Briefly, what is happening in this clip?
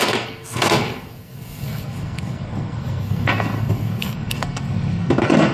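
Pneumatic impact wrench rattling in short bursts on nuts at the front strut tower, loosening them to take the suspension apart.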